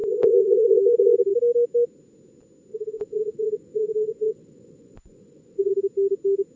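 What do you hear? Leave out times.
Simulated contest Morse code (CW) from a logging program's practice mode: fast keyed tones at several different pitches between about 300 and 550 Hz, with signals sometimes overlapping, over a steady band of filtered receiver hiss.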